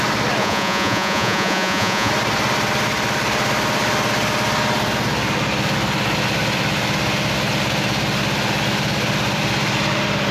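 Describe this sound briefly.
River boat's engine running steadily close by, a loud, even, fast-beating drone with no change in speed.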